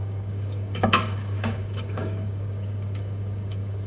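Wooden spatula stirring thick tomato sauce in a stainless steel pot, tapping and scraping against the pot's side and bottom in a few scattered knocks, the loudest a quick double tap about a second in, over a steady low hum.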